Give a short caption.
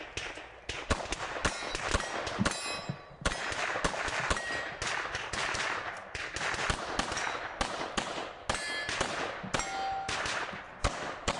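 Rapid strings of pistol shots with short pauses between them, several hits on steel targets ringing out with a clang.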